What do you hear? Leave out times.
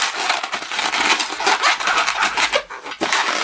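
Inflated 260 latex modelling balloon rubbing against itself and the hands as its bubbles are twisted and joined together, a continuous rustling with a few short clicks.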